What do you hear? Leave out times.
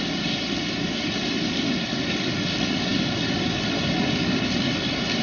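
Diesel engine of a Romanian LVT/LVS 'Ferkeltaxi' two-car railbus droning steadily as the railcar moves off during shunting, under a continuous hiss of heavy rain.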